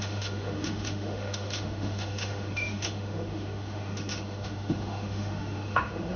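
Irregular metallic clinks and taps, about one every half second to a second, from a hand wrench working the top nut of a car's coil-spring shock absorber strut, over a steady low hum. Two louder metal knocks come near the end.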